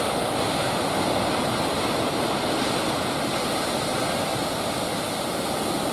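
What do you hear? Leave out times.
Ocean surf breaking and washing on the shore, a steady rush of water noise with wind on the microphone.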